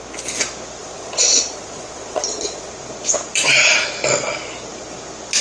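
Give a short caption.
A person drinking soda from a can in gulps.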